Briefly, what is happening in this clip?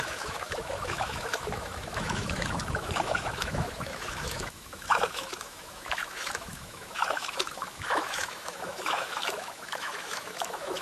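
Canoe paddling: paddle strokes dipping into and pulling through lake water, with small splashes and drips at irregular intervals over a soft watery wash.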